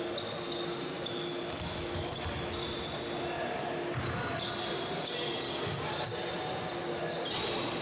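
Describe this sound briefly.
Basketball game on a sports-hall court: trainers squeaking on the floor and the ball bouncing, echoing in the hall, over a steady low hum.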